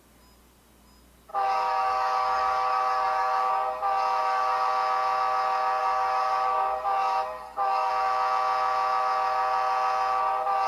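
Sound decoder of a Rapido HO scale NPCU model playing a K5LA multi-chime air horn: about a second in it blows long, long, short, long, the grade-crossing signal. Near the end the locomotive bell starts ringing, about two strikes a second.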